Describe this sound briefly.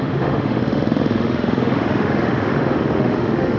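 Steady traffic noise from riding a motorbike through dense city traffic: motorbike engines and road noise, fairly loud throughout.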